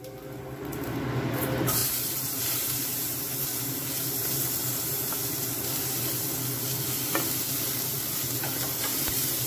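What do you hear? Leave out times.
Broccoli florets and potato strips hitting hot oil in a kadai.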